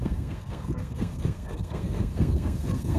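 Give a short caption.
Steam locomotive pulling its passenger coaches slowly out of the station.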